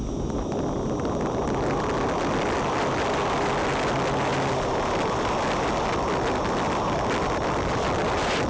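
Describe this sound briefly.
Heavy wind rushing over the microphone of a wing-mounted action camera on an E-flite Turbo Timber electric RC plane in flight, with the battery-powered motor and propeller's faint steady whine underneath.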